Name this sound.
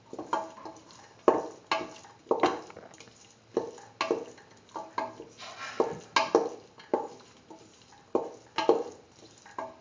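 stirring spoon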